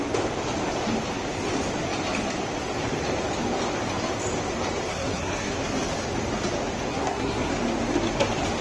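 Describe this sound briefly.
Automatic bottle-filling line running: the chain conveyor carrying plastic detergent jugs and the filling machinery make a steady mechanical noise, with scattered sharp clicks.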